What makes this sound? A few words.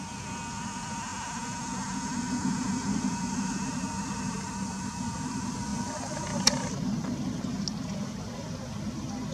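mechanical hum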